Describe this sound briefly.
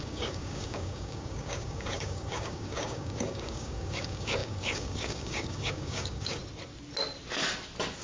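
Metal parts of a South Bend lathe tailstock clinking and clicking as they are handled and fitted together: the new Acme screw, the ram and the handwheel.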